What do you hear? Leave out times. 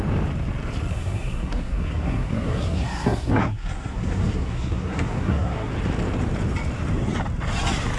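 Heavy wind buffeting on the microphone, with the whine of an FPV racing quadcopter's motors rising and falling in pitch as it throttles.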